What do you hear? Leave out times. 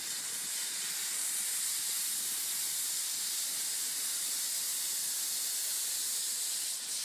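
Steam locomotives working past with a train.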